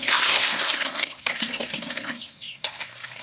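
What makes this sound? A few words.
water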